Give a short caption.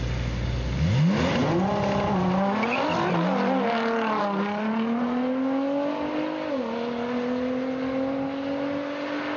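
A Nissan GT-R and a 2014 Porsche 911 Turbo S rumbling low at the drag-strip start line.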